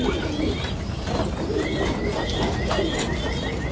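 Domestic pigeons cooing in a loft. About halfway through comes a fast, even run of high chirps.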